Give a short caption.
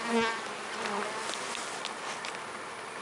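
Honeybees buzzing as a steady hum around hive boxes opened for a split.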